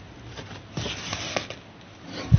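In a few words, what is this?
cloth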